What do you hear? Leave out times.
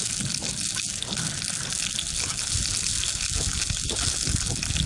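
Yellowtail sizzling in a frying pan over a small wood-burning box stove: a steady, fairly faint crackling hiss.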